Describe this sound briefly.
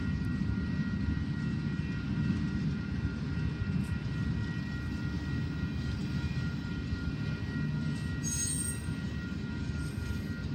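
Freight train of tank cars, covered hoppers and autorack cars rolling past at steady speed: a steady low rumble of wheels on rail, with a faint steady high-pitched tone over it.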